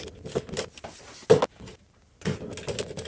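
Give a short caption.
Light metallic rattling, clicks and rustling as small parts are handled while a fitting is put back together.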